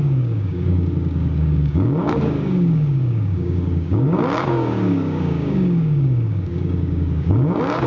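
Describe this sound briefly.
BMW E92 M3's S65 V8 revved in quick blips through a Meisterschaft GT exhaust, each rev rising sharply and dropping back; the earlier blips are with the catalytic converters in place, the later ones with Turner test pipes (cat delete) and a sharp crackle on top.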